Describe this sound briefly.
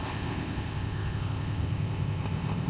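Aprilia Tuono V4 1100 RR's 1077 cc V4 engine under way, heard close up from the rider's seat. Its pitch rises several times under acceleration and falls back as the throttle closes.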